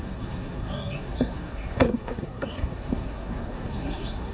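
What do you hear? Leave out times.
Honey bees buzzing around an open hive, a steady many-voiced hum. A few light wooden knocks come as hive frames are handled.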